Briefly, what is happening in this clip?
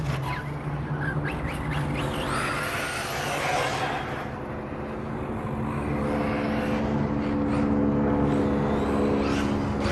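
Kyosho MP9e electric 1/8-scale off-road buggy running laps on a dirt track.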